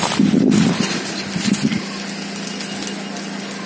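Curved billhook knife trimming a plum stick, with light knocks of the blade on the wood. A short, low muffled sound comes about half a second in.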